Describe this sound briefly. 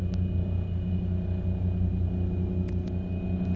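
Rescue helicopter approaching: the rapid, even thump of its rotor blades over a low rumble, growing steadily louder as it nears.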